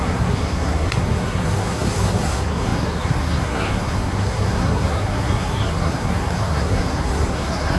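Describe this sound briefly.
Steady outdoor background noise with a low, wavering rumble.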